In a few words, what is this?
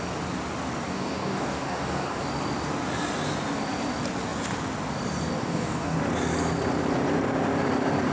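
engine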